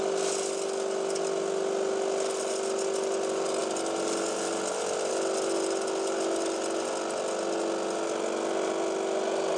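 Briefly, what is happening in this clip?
Steady motor whine and hum from a radio-controlled Volvo L250G wheel loader and a model vibrating screen shaker.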